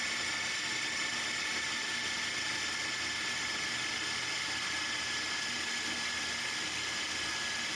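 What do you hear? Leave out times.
Sony DVD/VCR combo's VHS deck rewinding a tape at high speed.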